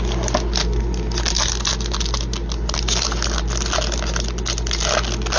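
A foil-wrapped Donruss Elite trading-card pack crinkling and tearing as it is handled and ripped open by hand. The crackle is most dense about one and a half seconds in.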